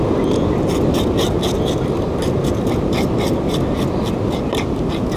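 Knife scraping and cutting at a fresh weakfish on a cleaning table: a run of quick scratchy strokes, several a second, with one sharp knock about four and a half seconds in.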